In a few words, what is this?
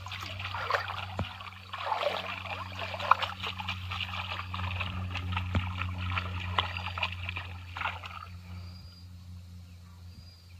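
water splashing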